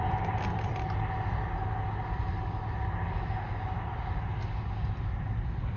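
Steady low rumble of a car in motion: road and engine noise, with a faint whine that fades out over the first few seconds.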